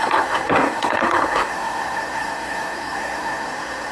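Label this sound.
handling noise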